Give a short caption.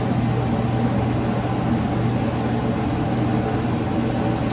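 A steady mechanical hum with a few faint rustles and crinkles of wallpaper being handled and smoothed against the wall.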